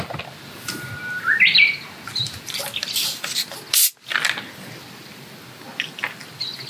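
Wild birds chirping with short whistled calls, one of them climbing in pitch in steps, among light clicks and knocks; a single sharp click about three and a half seconds in is the loudest sound.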